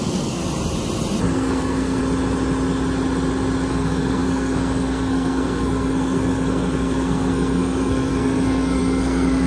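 John Deere combine running with its unloading auger emptying corn into a grain cart. After about a second and a half the sound cuts to a steady engine hum with one constant low tone.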